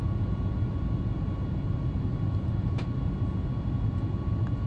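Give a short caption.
Cabin noise of a Boeing 737 MAX 8 climbing out after takeoff: its CFM LEAP-1B jet engines and the airflow make a steady, loud, low rumble.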